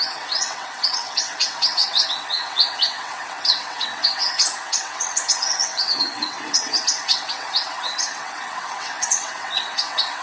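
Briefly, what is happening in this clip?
Young male sunbird of the kind kept in Indonesia as 'kolibri ninja' singing continuously: a rapid stream of high, thin chirps and short sweeping trills with hardly a pause.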